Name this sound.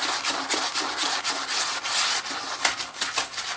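toilet brush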